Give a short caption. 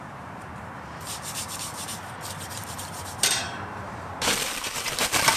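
A grill brush scrubbing a charcoal grill that was left uncleaned since last season.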